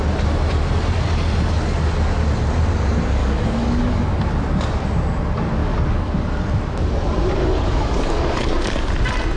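City street traffic: cars driving through an intersection, a steady low rumble, with a few sharp clicks near the end.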